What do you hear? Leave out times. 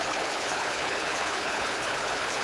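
Kubota tractor engine running steadily while it tows a STAR round baler picking up rice straw: a loud, even mechanical din over a steady low engine hum.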